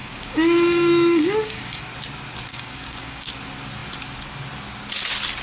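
A woman hums a short closed-mouth 'hmm', held on one pitch for about a second and rising at the end, as if thinking. Then come scattered light clicks and a brief rustle near the end, from packaging being handled.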